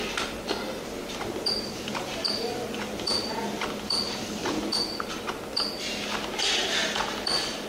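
HP KM300F keyboard's space bar pressed over and over near its left end, a little more than once a second; each press gives a click with a short, high squeak. The squeak comes from the space bar after a month of use and is worst when pressed from the left side.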